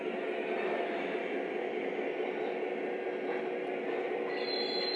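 Lionel O-gauge model trains running on three-rail track: a steady whir and rumble of the motors and wheels, with a thin steady hum underneath.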